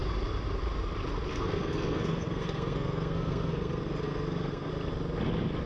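Motorcycle engine running at a steady speed while riding, with a constant road and wind rush.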